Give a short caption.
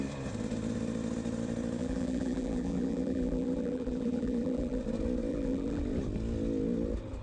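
KTM 300 XC-W two-stroke dirt bike engine running under way on a dirt trail.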